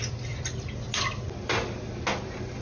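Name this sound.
pouring water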